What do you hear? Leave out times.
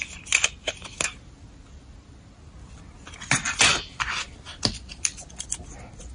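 Plastic toy spin-disc launcher gun being handled.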